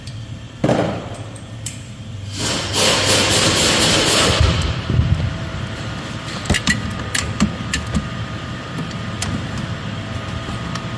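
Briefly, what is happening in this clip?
Hand tools working on metal at a Thermo King condenser fan motor mount.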